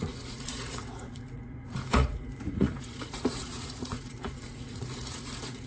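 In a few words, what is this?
kitchen knife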